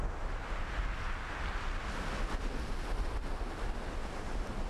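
Sea surf breaking and washing onto a pebble beach, with wind rumbling on the microphone.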